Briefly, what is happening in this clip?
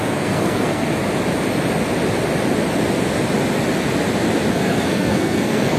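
Ocean surf breaking and washing onto a sandy beach: a steady, even rush with no single wave standing out.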